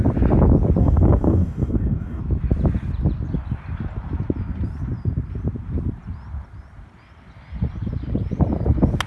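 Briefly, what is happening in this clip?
Wind buffeting the microphone.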